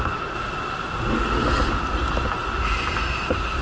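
Station platform ambience: a low steady rumble with a faint steady high whine and a few light clicks.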